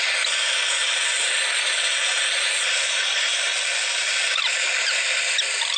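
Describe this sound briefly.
Handheld canister gas torch hissing steadily while its flame scorches the surface of thin crate wood.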